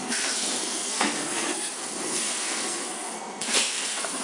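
Compressed air hissing from a two-cavity semi-automatic PET bottle blowing machine for a few seconds, then a short, sharper blast of air near the end.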